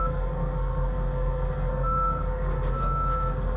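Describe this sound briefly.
Heavy earthmoving machine's diesel engine running steadily under load, heard from inside the cab.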